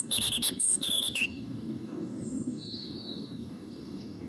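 American robin singing in short whistled, warbling phrases. The phrases are loud in the first second and a half, fainter around the middle, and loud again near the end, over a steady low background hum.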